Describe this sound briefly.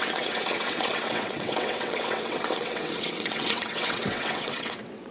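A yearling filly urinating.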